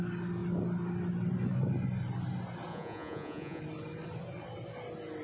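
Motorboat engine running steadily as the boat moves through floodwater, its level dropping noticeably about two and a half seconds in.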